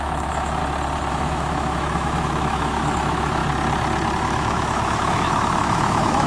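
1971 David Brown 990 tractor engine running steadily while pulling a Woods rotary cutter (bush hog) through tall grass, getting a little louder over the last couple of seconds as the tractor comes close.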